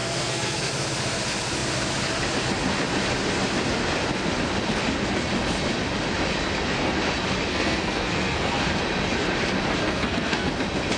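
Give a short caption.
Freight train of coal cars rolling past at speed: a steady, loud rumble and clatter of steel wheels on rail.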